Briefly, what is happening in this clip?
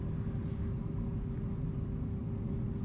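Steady cabin rumble inside an Airbus A319 on the ground after landing.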